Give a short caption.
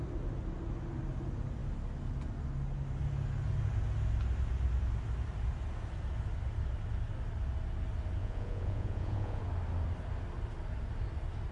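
Car engine running at low speed with a steady low rumble, as the car pulls forward and stops.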